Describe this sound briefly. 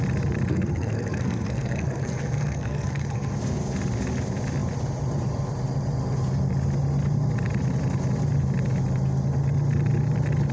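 MAN NG323 Lion's City articulated city bus heard from inside the cabin.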